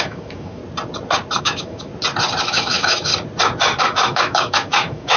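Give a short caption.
Stiff paintbrush dry-brushing a scale model engine.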